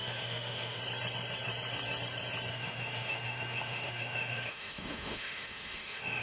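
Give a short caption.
Small air compressor running with a steady whine.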